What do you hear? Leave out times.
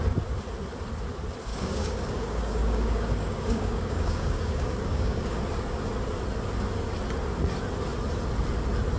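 Many honeybees buzzing steadily as they fly around a hive box just after a swarm transfer. Occasional sharp knocks of wooden hive equipment being handled break through.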